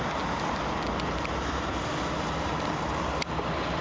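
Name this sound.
locomotive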